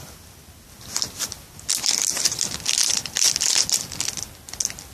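Foil wrapper of a Match Attax trading-card pack crinkling and tearing as it is opened by hand, in quick crackly rustles starting about two seconds in.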